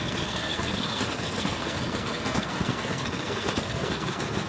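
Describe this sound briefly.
Children's electric ride-on motorbike rolling over paving stones, its plastic wheels rumbling and rattling steadily.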